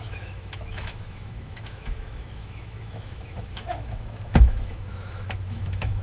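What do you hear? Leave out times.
A socket and extension being fitted and worked on a spark plug in an engine bay, making scattered metal clicks and knocks.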